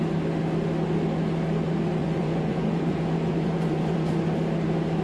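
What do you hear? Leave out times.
Air scrubber fan running: a steady low hum with an even rush of moving air, and a few faint knocks from debris being handled.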